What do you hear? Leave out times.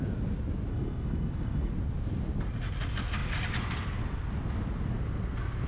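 Road traffic from driving along a city street: a steady rumble of engines and tyres.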